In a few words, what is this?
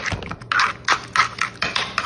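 fork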